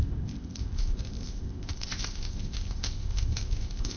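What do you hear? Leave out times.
Protective plastic film being peeled off a watch's steel bracelet and clasp, with faint irregular crinkling and tearing crackles.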